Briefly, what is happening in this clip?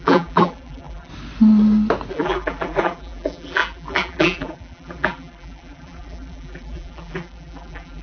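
Irregular light clicks and knocks in a room.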